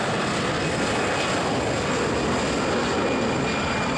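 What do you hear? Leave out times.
Airbus A320-214's two CFM56 turbofan engines at takeoff power.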